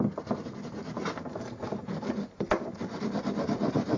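Wooden edge burnisher rubbed briskly back and forth along the beeswaxed edge of a leather belt, a run of repeated rasping strokes, with one sharp click about two-thirds of the way through.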